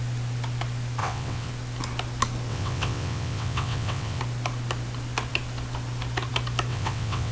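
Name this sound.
keyboard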